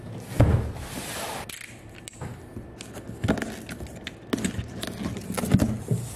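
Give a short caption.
Cardboard box being set down, cut open with a box cutter and unpacked: scattered knocks, clicks and rustles.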